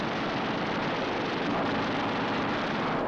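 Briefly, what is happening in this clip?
Propeller-driven fighter planes' piston engines, a steady, dense drone with no breaks, heard on an old, noisy film soundtrack.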